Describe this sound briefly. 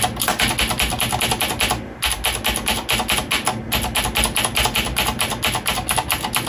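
A Ducky mechanical keyboard with clicky blue switches.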